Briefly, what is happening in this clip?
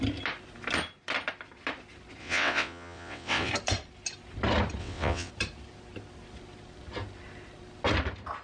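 Cast-iron body and small metal parts of a 1920s Keystone Iron City hand-crank grain grinder knocking and clinking as they are handled and turned over during disassembly.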